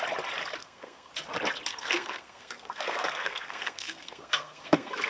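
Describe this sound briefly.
Water splashing and pouring as buckets are filled at a spring-fed wooden trough and water is poured from a metal bucket into a plastic one.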